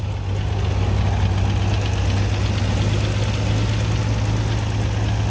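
1951 Brockway truck's Continental 572 gasoline engine idling steadily with a constant low hum. It is running on its own freshly plumbed fuel system, fed by its mechanical fuel pump.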